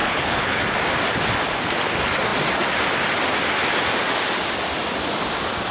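Steady rush of sea waves washing in the harbour, with some wind, swelling a little about halfway through.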